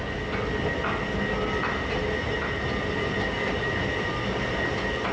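Escalator running while being ridden: a steady rumble with a thin high whine, and a few sharp clacks from the moving steps.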